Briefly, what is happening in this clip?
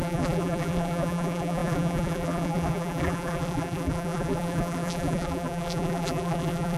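A car engine idling with a steady low hum, with a few faint clicks now and then.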